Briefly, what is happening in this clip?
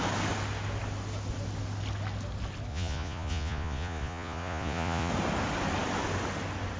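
Small waves breaking and washing up onto a sandy shore.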